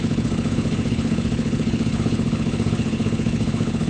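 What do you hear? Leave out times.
KTM SX-F dirt bike's single-cylinder four-stroke engine firing up on its first start after a rebuild. It catches straight away and runs at a fast idle.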